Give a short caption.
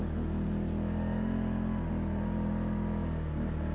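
CF Moto 520S ATV's single-cylinder engine running steadily under way.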